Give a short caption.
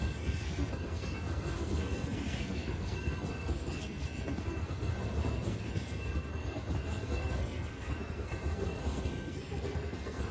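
Freight train of covered hopper cars rolling past close by: a loud, steady rumble of steel wheels on rail with continuous clickety-clack clatter, and a faint steady high ringing over it.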